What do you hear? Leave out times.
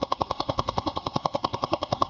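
Airsoft electric light machine gun firing full-auto in three rapid bursts of fast, even shots.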